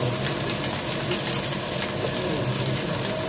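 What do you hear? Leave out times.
Whole mackerel sizzling steadily on a hot stainless steel griddle pan.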